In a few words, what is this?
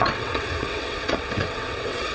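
frying food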